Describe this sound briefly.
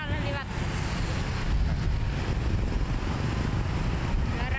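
Busy road traffic heard from a moving vehicle: a steady rush of engines, tyres and wind on the microphone.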